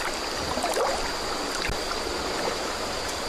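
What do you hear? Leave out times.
Feet wading through shallow, muddy water, with several short bursts of splashing and sloshing over a steady, trickling water background.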